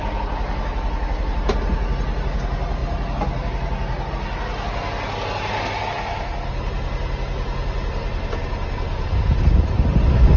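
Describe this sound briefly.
Honda Acty truck's small three-cylinder engine idling steadily.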